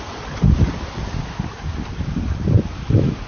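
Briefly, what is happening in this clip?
Wind buffeting the microphone in gusts, with small waves washing over the shoreline rocks.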